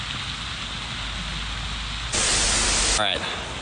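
Steady rushing spray of pond aerator fountains, a wide hiss with no rhythm, growing louder for about a second near the end.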